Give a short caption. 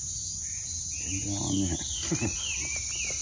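A steady high-pitched chorus of cicadas in summer trees.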